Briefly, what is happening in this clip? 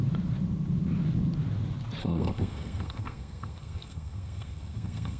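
Wind rumbling on the microphone.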